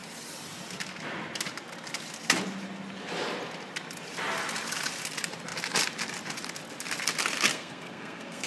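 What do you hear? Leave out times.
Clear plastic packing film rustling and crinkling as it is handled and threaded by hand through the rollers of a packing machine, with scattered clicks and knocks from the machine's metal parts.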